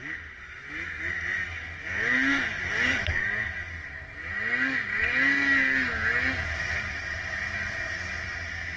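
Snowmobile engine revving up and down in two main surges as the sled works through the snow, then settling to a steadier, lower drone. A single sharp snap about three seconds in is the loudest moment.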